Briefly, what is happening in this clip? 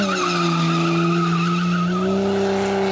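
BMW E30 3 Series saloon drifting in circles: its engine revs rise and fall again and again, and the rear tyres squeal on the tarmac.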